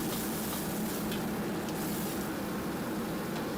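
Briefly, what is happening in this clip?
Commercial gas wok burner running at full flame with a loud, steady roar, over the sizzle and bubbling of broth in the hot wok, with a few light clinks of a metal ladle.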